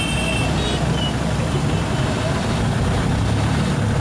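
Steady engine and road rumble heard from inside a vehicle crawling through heavy city traffic, with a brief high thin tone in the first second.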